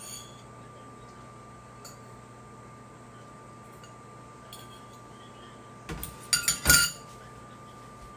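Chopsticks and a ceramic bowl and plate clinking as food is scraped from the bowl onto the plate. There are light, scattered clinks, then a quick run of louder clinks and knocks about six to seven seconds in, with a faint steady high tone underneath.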